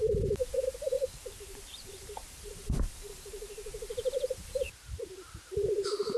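Male black grouse rookooing at a lek: overlapping low, bubbling trills from several cocks, loudest near the end. A single sharp thump about two and a half seconds in.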